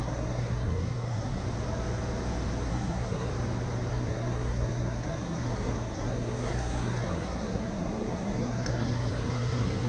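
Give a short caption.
Outboard motors of inflatable assault boats running with a steady low rumble.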